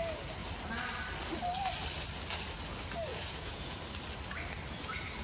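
Steady high-pitched buzzing of insects, with several faint, short squeaky calls that rise and fall, typical of a baby macaque whimpering.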